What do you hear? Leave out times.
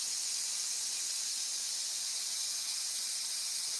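CNC mini mill spindle running an end mill through MDF, cutting a pocket: a loud, steady high-pitched whine and hiss.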